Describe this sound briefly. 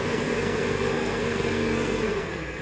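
Genie GTH-5519 telehandler's diesel engine running steadily at raised revs.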